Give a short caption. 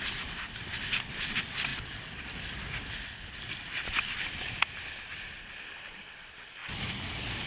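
Wind buffeting the microphone and water spray hissing as a kiteboard planes across choppy water.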